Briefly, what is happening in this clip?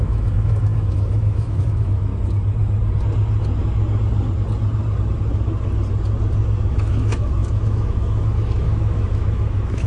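Heavy truck engine running steadily.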